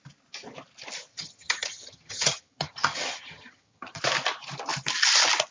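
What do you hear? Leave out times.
Card packaging being handled and torn open: a hockey card hobby box opened and a foil card pack ripped and crinkled. It comes as many short, irregular crackles and rustles with brief pauses between them.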